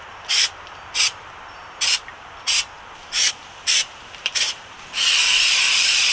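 Aerosol can of artificial snow spray hissing in short spurts, about nine of them, then held down for one long continuous spray near the end, frosting a pine wreath.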